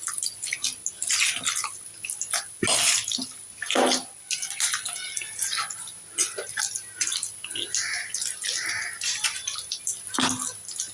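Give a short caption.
A spoon stirring thick, oily ginger pickle in a stainless steel bowl: soft wet squelching with scattered clicks, and a few sharper knocks of the spoon against the bowl.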